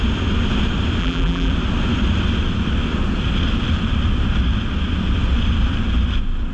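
Wind rushing over the microphone of a moving motorcycle, with its engine and road noise running steadily underneath.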